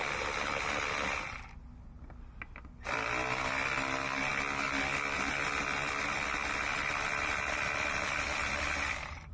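Milwaukee cordless ratchet running on a 10 mm throttle-body bolt through a long extension, in two runs: about a second and a half, a pause, then a longer run of about six seconds that spins up at the start.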